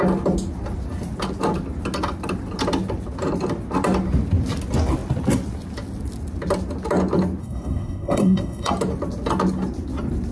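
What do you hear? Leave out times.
Irregular metallic clicks and clinks of hand tools and parts on an Ariens Classic 24 snowblower's auger shaft while its shear pin and bolt are taken out and fitted, a few clicks sharper than the rest.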